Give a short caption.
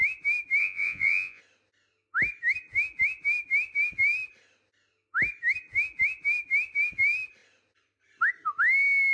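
Person whistling a parrot-training whistle, repeated over and over.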